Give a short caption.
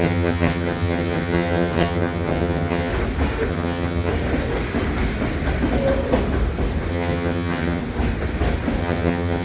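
Freight train of covered hopper cars rolling past below, with a steady low rumble and the clickety-clack of wheels over the rail joints.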